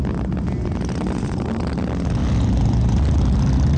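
Several Harley-Davidson V-twin motorcycles riding off and passing by, their engines running steadily and getting louder about halfway through as one comes close.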